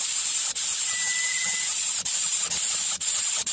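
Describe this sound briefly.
A steady high hiss.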